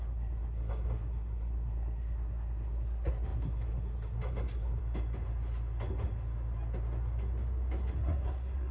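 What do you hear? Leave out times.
Railway train running at steady speed: a loud, steady low drone with scattered sharp clicks and knocks from the wheels and track.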